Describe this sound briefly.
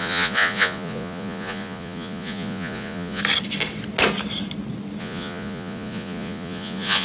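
Vintage Daimon railway signal hand lamp being handled: its sheet-metal case and fittings give irregular sharp clicks and clacks, with a few brief scrapes, as its colour-filter slide is worked.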